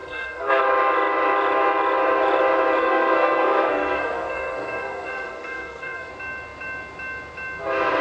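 Approaching freight locomotive's air horn sounding for a grade crossing: a chord that swells into a long, loud blast about half a second in, trails off around three and a half seconds in, and starts another blast near the end. A crossing bell dings steadily underneath.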